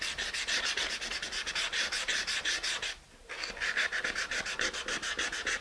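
150-grit sandpaper rubbed in rapid back-and-forth strokes along the edges of a wooden fuselage boom, a quick even scratching rhythm with a short break a little before halfway. The edges are being sanded down because the boom fits too tightly in the wing's slide box.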